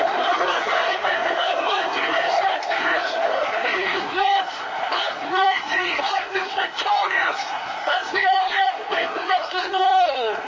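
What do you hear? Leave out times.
Wrestling crowd in a hall shouting and calling out, many voices overlapping, with scattered claps and knocks among them.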